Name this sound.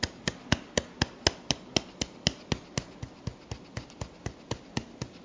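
tapping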